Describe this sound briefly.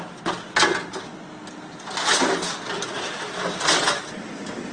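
MC 430 R hydraulic scrap shear on an excavator clanking and scraping against scrap metal as it works the pile.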